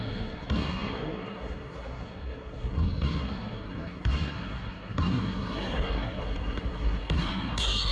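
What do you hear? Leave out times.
Basketball bouncing on a sports-hall floor during play, a string of sharp knocks, with high squeaks from players' shoes, echoing in the large hall.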